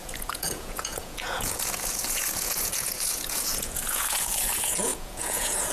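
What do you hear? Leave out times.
Close-miked eating of a roasted seaweed (gim) wrap filled with Buldak fried noodles and stew kimchi: biting and chewing with crisp crunching and small wet mouth clicks.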